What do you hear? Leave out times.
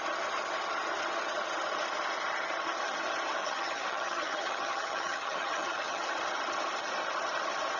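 Wood lathe running steadily while a hand gouge and chisel cut into the spinning wooden spindle, peeling off shavings.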